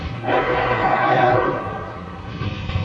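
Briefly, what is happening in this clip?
Double-stack container freight train rolling past.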